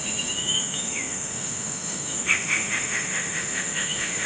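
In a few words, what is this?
insects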